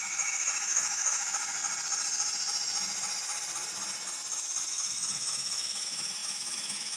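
Model steam switcher's factory DCC sound decoder playing a steady steam hiss, with a light mechanical rattle of the locomotive's gears and wheels on the track.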